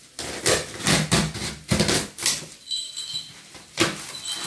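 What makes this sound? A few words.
plastic wrapping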